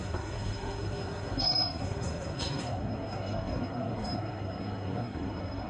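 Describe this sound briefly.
Schindler 5000 machine-room-less lift car.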